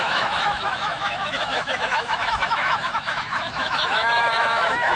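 Comedy-club audience laughing at a punchline, a crowd of chuckles with a few individual laughs standing out near the end.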